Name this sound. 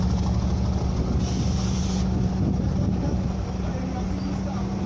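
armoured car engine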